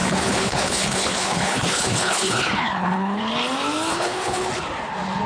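A drift car's engine revving hard while its tyres screech in a long slide; the engine note drops about three seconds in and then climbs again.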